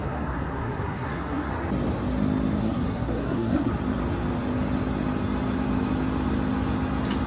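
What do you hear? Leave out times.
A steady engine hum over a continuous background of noise.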